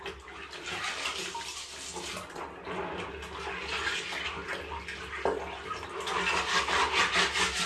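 Water sloshing and splashing in a basin as a mesh bag of Seachem Matrix porous filter media is swished and rinsed by hand in clean aquarium water. The swishing turns quicker and rhythmic in the last couple of seconds.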